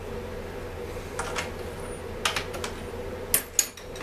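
Hand tools clicking and tapping against a Stihl MS 250 chainsaw: a pair of light clicks, a quick cluster of four, then two sharper clicks near the end, over a steady low hum.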